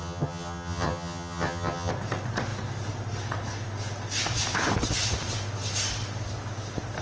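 Brown paper shopping bag crackling and rustling as a cat moves and settles inside it: a few light crackles and taps, then a louder rustle of about two seconds just past the middle. A low steady hum runs underneath.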